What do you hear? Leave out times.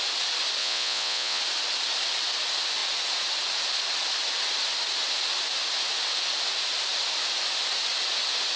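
Water rushing steadily down a small rocky waterfall, an even, unbroken noise.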